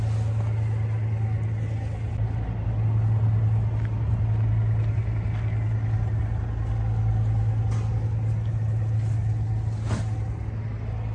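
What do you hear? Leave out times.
Steady low hum of running machinery, with garbage-bag rustling and a few sharp knocks.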